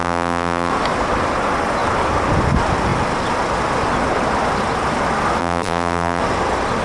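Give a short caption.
Steady road traffic noise.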